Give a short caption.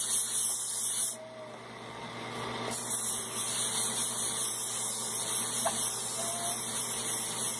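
A small wood lathe running with a steady motor hum while a hand chisel turns a wooden bird-call blank.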